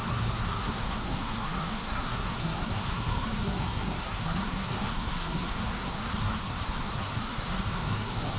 tawny owl calling ... xlr mics in a SASS on tripod to Zoom H5 ... bird calls then is quiet ... calls at 2:28 ... then regularly every minute ... ish ... contact call for the female ... or boundary call to show territory ..? no idea ...